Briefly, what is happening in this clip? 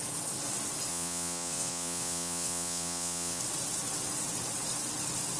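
Kenmore 800 Series top-load washer filling, with a steady, unbroken rush of water pouring into the tub.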